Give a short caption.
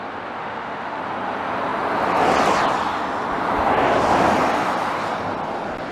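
Two BMW iX electric SUVs driving past one after the other.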